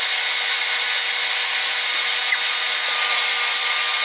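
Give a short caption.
Ninja countertop blender running steadily at speed, blending papaya and aloe into juice.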